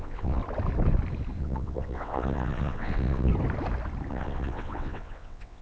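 Paddle strokes splashing and sloshing in the water as a small kayak is paddled along, with one sharper splash about half a second in. The splashing dies away about five seconds in.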